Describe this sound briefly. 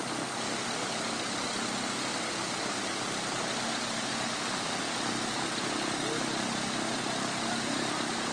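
Piper PA-28-140's four-cylinder Lycoming O-320 engine idling steadily with the propeller turning.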